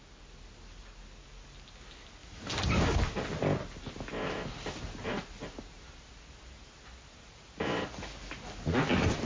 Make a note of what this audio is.
Sound effects > Objects / House appliances
A couple of bedcreak sounds getting into and out of the bed. Could be used as someone is getting into bed or for other purposes, lol. Wanted to give back to this community because of the amount of sounds I used from here.
bed, bedroom, creak, creaking, old, squeak